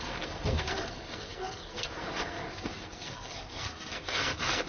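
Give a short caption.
Damp sponge rubbing over freshly grouted ceramic wall tiles, wiping off the excess grout; faint.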